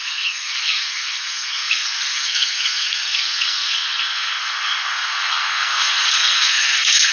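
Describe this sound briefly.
Small birds singing by a river.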